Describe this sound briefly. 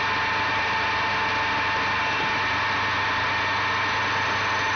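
Metal lathe running steadily while its tool turns a steel shaft, a continuous machine whine with several steady tones over a low hum.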